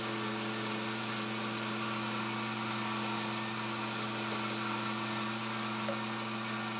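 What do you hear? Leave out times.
Walita Master Pro blender motor running steadily at high speed, blending a thick batter of whole jabuticaba fruit, seeds included, with oil, eggs and sugar.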